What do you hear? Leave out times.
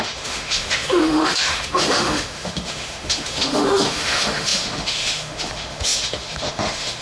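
A pet's short cries, repeated several times, heard faintly among a few light clicks.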